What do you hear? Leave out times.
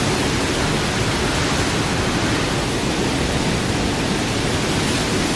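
Loud, steady rush of churning white water thrown up along the hull of the aircraft carrier USS Ronald Reagan as it makes a high-speed turn.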